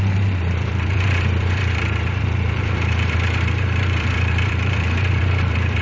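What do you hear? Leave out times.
Steady low hum of an idling engine, even throughout.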